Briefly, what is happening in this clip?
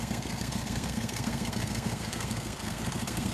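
Honda CB750 inline-four through custom side pipes, idling steadily.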